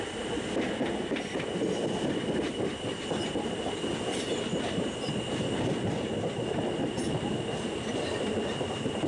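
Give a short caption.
Class 317 electric multiple unit's GEC G315BZ DC traction motors whining and rising in pitch as the train accelerates away.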